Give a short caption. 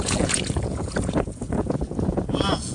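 Wind buffeting the microphone in a steady low rumble over open shallow water.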